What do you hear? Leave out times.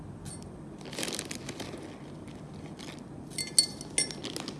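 Clear plastic bag crinkling and rustling in scattered short bursts as muesli is tipped from it into a glass mug.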